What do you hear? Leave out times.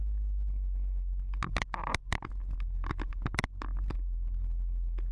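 Jet ski engine coming off the throttle.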